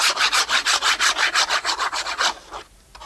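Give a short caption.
Plastic glue bottle's applicator tip scrubbed quickly back and forth on a paper tag, spreading glue.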